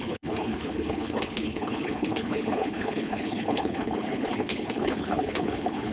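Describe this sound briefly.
Beef and potato stew bubbling in a pot: a steady, crackly simmer with scattered small pops.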